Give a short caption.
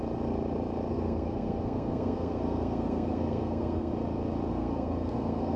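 ATV engine running steadily while the quad is ridden along a gravel trail.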